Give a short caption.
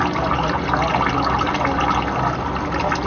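A thin stream of old oil draining from the underside of a Toyota Vitz, splashing steadily with a fine patter throughout.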